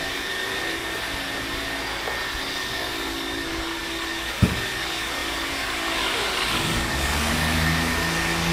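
Steady whirring hum of electric machinery running. A deeper hum comes in about seven seconds in and grows louder, and there is one sharp click near the middle.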